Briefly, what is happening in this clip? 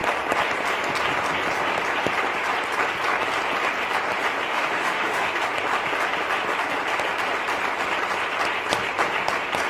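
Large audience applauding steadily in a standing ovation, a dense, even clapping that holds without a break.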